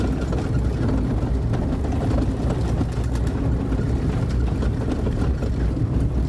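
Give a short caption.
Steady low rumble of a vehicle driving on a rough, unpaved gravel road: engine and tyre noise heard from inside the cab.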